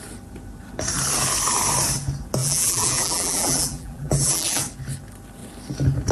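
A silicone spatula and a plastic bowl scraper scraping and folding thick chocolate macaron batter against a stainless steel bowl in about three long strokes, pressing the meringue and almond-cocoa flour together during macaronage. A sharp tap on the bowl near the end.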